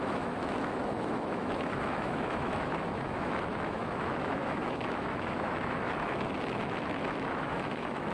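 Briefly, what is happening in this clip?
Steady rushing noise of wind on the microphone mixed with the running noise of a moving vehicle, with no distinct engine note or separate events.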